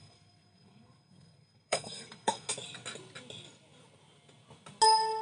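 Metal spoons clinking and scraping against small ceramic bowls during eating, starting about one and a half seconds in. Near the end comes a sudden, loud, short pitched sound.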